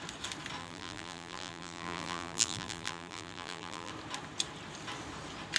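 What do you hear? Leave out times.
A person eating close to the microphone: irregular sharp clicks of chewing and lip smacking, with a few longer crunches of raw cucumber and cauliflower.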